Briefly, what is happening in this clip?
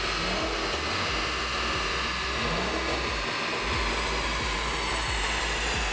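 Cadillac CTS-V's supercharged 6.2-litre V8 running on a chassis dynamometer, loud and steady, with a high whine that slowly falls in pitch.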